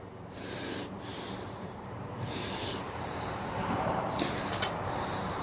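A person breathing heavily through the nose close to the microphone, a breath every second or two, with a couple of sharp little clicks about four and a half seconds in.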